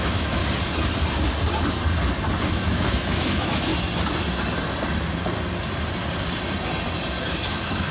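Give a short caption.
Freight train cars (tank cars and a lumber-loaded flatcar) rolling past close by: steel wheels clicking rapidly over the rail joints over a steady rumble.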